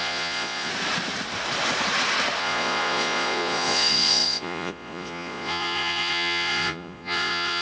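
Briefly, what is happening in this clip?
Berlin S-Bahn class 480 electric train running past.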